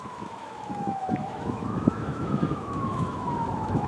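Emergency vehicle siren in a slow wail: the pitch falls, rises once about one and a half seconds in, then falls again. Irregular faint ticks and rustling lie underneath.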